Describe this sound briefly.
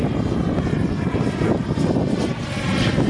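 Radio-controlled model jet flying overhead: a steady rushing noise with a faint high whine that slowly falls in pitch.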